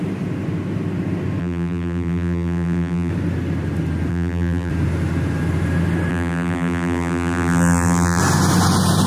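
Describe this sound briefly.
Caterpillar 120K motor grader's diesel engine running as the machine drives up on a dirt road, growing steadily louder as it nears.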